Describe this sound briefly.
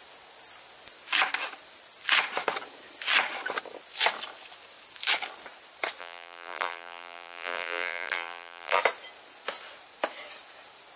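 Insects drone steadily in a high register over cleaver chops on a wooden cutting board.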